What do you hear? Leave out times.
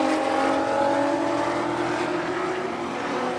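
Several race cars' engines running on the track at once, their pitch climbing again and again as they accelerate through the gears.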